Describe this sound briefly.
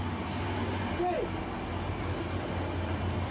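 Heavy dump truck's diesel engine running steadily under load as it pulls away uphill, a deep, even hum, with other traffic passing.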